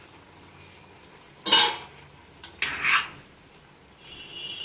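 A steel spoon stirring diced potatoes in a steel kadai, two short scrapes of metal against the pan about a second apart.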